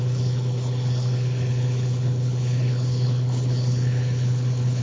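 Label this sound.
belt grinder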